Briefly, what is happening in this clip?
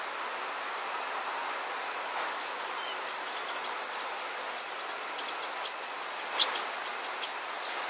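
Hummingbirds chipping: dozens of short, high chips scattered irregularly, some with a quick downward slur, over a steady background hiss.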